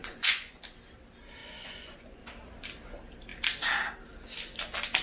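Crawfish shells cracking and snapping as they are broken and peeled by hand: a few sharp cracks near the start, then a quick run of them in the second half.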